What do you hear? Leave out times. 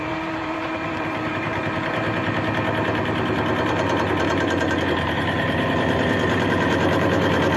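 Mazak CNC lathe turning a crankshaft: the spindle runs steadily while the tool cuts.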